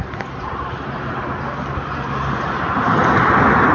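A passing vehicle's rushing noise swells over the second half, growing loudest at the end.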